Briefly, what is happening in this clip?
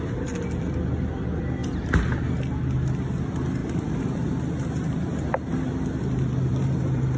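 Steady low hum of a grocery store's background, with refrigerated display cases and ventilation running.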